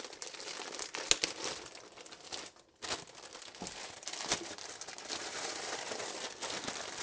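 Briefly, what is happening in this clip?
A clear plastic bag crinkling and rustling in uneven bursts as a coiled cable is pulled out of it.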